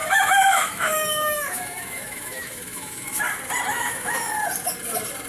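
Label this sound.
rooster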